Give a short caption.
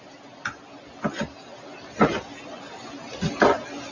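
Kitchen knife chopping a red onion on a plastic cutting board: about seven separate, unevenly spaced chops.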